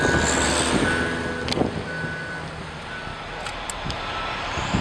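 Wheel loader's backup alarm beeping about once a second over its diesel engine running. The beeps stop after about two seconds and the engine sound fades.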